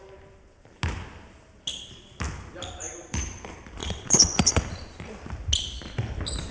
Driepikkelstraat, Gent, Belgium - Bouncing Birds